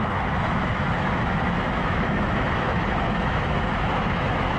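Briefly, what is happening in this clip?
Freight train hauled by an EF81 electric locomotive running past at speed.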